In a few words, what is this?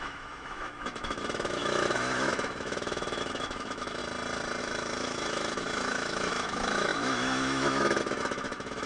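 ATV engine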